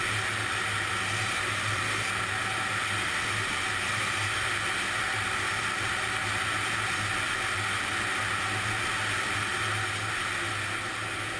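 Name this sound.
ATV engine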